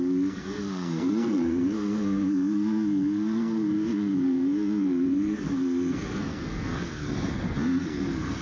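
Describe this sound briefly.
Motocross bike engine heard from on the bike, revving hard and easing off over and over as the rider works the throttle around the track, its pitch wavering up and down, with brief drops in a few places.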